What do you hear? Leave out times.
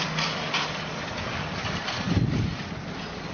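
A motor running steadily with a low hum.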